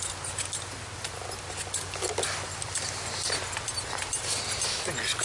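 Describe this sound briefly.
Metal horse-harness hardware, chains and buckles, jingling and clinking in scattered bursts as horses are hitched to a chuckwagon, over a steady low hum.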